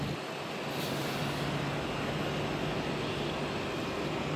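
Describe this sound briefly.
Jet airliner taxiing at idle, an Airbus A320 with IAE V2527 engines, heard through a steady din like road traffic.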